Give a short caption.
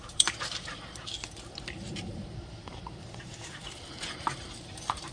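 Dogs panting during rough play, with scattered sharp clicks.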